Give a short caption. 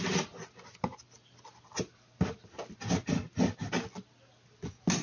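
Scissors cutting and scraping at the packing tape and cardboard of a shipping box: a run of short scratchy cuts and rustles.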